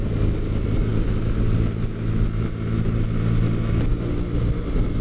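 125cc motorcycle engine running steadily at a cruising speed of about 44 mph, with wind rushing past. About four seconds in, the engine note shifts slightly.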